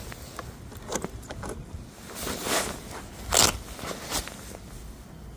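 Handling noise from a camera rubbing and rustling against jacket fabric, with a few scrapes and clicks and the loudest rustle about three seconds in, over a low wind rumble on the microphone.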